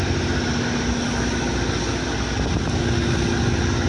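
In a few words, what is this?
ship engine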